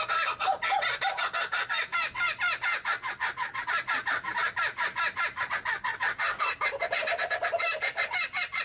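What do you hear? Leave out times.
Laughing kookaburras calling.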